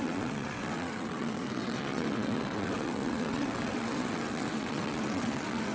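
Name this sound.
race car engine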